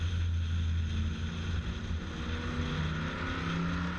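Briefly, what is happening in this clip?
Bomber stock car's engine running hard under race load, heard from a hood-mounted camera, its pitch rising and falling several times as the car accelerates and lifts around the oval.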